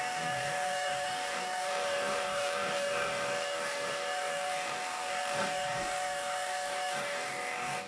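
Electric dog grooming clipper running with a steady hum as it trims a Scottish terrier's coat, switching off about 7.5 seconds in. A few light knocks follow.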